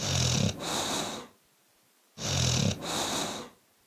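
Small dog snoring in its sleep: two snoring breaths about two seconds apart, each a low buzzing rattle that trails into a hiss.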